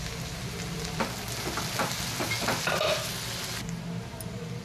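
A metal slotted spoon stirring okra and peanut fry in an aluminium pot, scraping and clinking against the pot a few times, the loudest about two and a half seconds in, over a faint sizzle.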